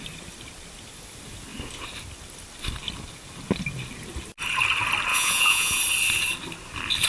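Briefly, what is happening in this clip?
Underwater scuba breathing through a regulator.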